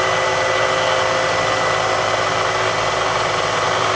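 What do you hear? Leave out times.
CNC milling machine's spindle running steadily while a twist drill in a drill chuck bores into thick aluminum plate: an even machine hum with a thin high whine.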